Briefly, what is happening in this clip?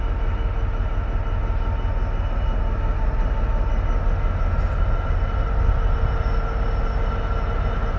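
Freightliner Class 66 diesel locomotive, with its two-stroke V12 engine, running as it slowly approaches hauling loaded stone wagons: a steady low rumble with a held tone, growing gradually louder. A few brief sharp clicks sound over it.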